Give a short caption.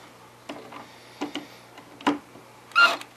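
Powered Phillips screwdriver driving the small screws that hold the turntable's metal cable plate.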